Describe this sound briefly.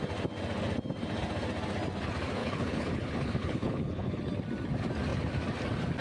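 A small river boat's engine running steadily under way, a loud continuous drone.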